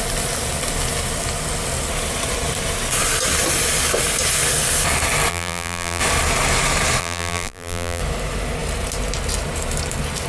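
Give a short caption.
Green onions, aromatics and beef frying in hot oil in a stainless steel pot: a steady sizzle with scattered short clicks and taps of food and utensils against the pot.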